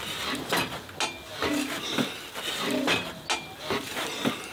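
Repeated sharp metallic clinks and knocks, roughly one a second, with short low tones between them.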